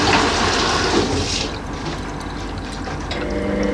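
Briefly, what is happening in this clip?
Front-loading washing machine running a wash: water sloshing in the turning drum over a steady motor hum.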